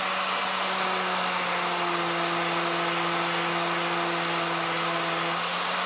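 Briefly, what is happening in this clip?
Angle grinder with a sanding disc grinding a steel knife blade: a steady motor whine over a harsh grinding hiss.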